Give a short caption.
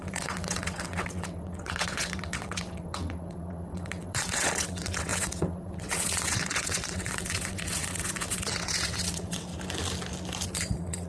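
Clear plastic pastry wrapper crinkling and rustling in irregular bursts as it is handled and opened, with a few sharp clicks and taps.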